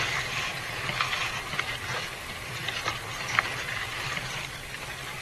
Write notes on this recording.
Spring was extremely late this year, but finally the leaves are out on this Himalayan Birch (Betula utilis) and are fluttering in the light breeze. The sound in the branches as picked-up by a piezo contact mic.